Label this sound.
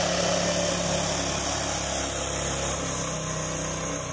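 tractor engine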